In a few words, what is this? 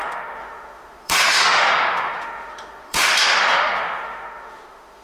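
carbine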